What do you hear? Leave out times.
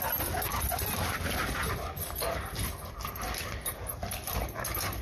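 Two dogs playing and chasing each other.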